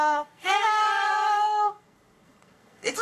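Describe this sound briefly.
A woman and a man singing long, held 'hello' notes in turn as a round.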